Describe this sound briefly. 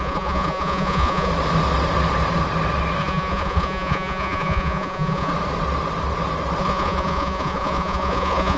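Gotway MSP electric unicycle riding at speed.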